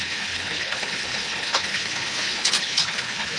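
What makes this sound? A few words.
tail light housing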